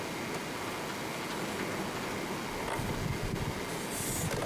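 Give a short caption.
Steady hiss of an old camcorder recording.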